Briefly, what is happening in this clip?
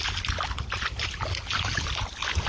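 Irregular splashing of footsteps through shallow water over wet sand, with wind rumbling on the microphone.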